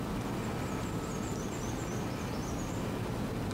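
Outdoor ambience: a small bird gives a faint, quick series of high chirps for a couple of seconds over a steady low hum, with a few faint clicks near the end.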